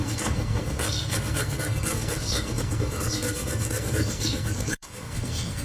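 A thin metal pick scraping caked carbon off a diesel engine piston in quick, short scratchy strokes. The scraping cuts off suddenly about four and a half seconds in.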